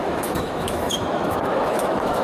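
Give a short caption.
Table tennis rally: the celluloid ball clicking off bats and table again and again as an attacker loops against a defender chopping from far back, with short shoe squeaks on the court floor.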